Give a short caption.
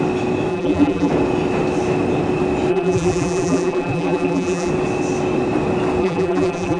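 R142 subway car running at speed through a tunnel.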